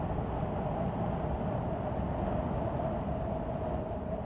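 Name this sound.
ambient drone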